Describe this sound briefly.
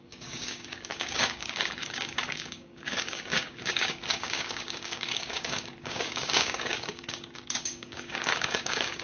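Clear plastic bag crinkling and rustling in irregular bursts as it is handled and kinako-dusted mochi are tipped out of it into a ceramic bowl.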